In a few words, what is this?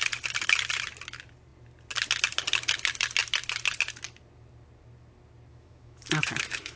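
spray bottle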